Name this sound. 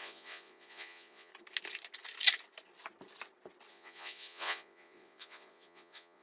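electric screwdriver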